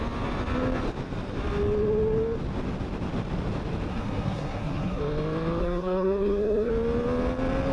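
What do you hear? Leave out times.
2020 Triumph Street Triple 765 RS's 765 cc three-cylinder engine and exhaust under way, its pitch climbing several times and dropping suddenly as the revs rise and fall, over a steady rush of wind noise.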